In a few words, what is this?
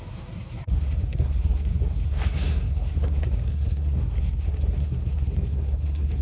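car engine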